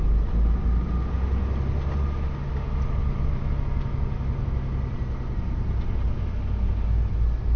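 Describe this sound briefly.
Truck's diesel engine running with a steady low rumble.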